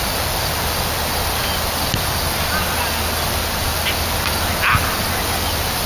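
Steady open-air background noise with a single sharp knock about one and a half seconds in, the loudest sound, and a few faint high chirps later on.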